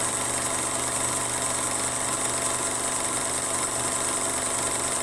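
A steady mechanical running hum and whir with a constant high hiss, unchanging throughout, like a motor running at an even speed.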